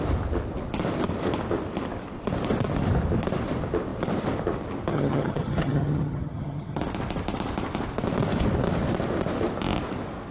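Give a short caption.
Aerial fireworks display: shells launching and bursting in quick succession, with many sharp bangs over a continuous rumble.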